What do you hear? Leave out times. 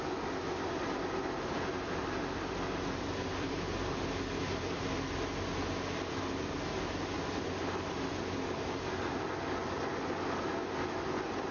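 Steady drone of a passenger ferry under way: the low hum of its engine with the rush of water along the hull, unbroken throughout.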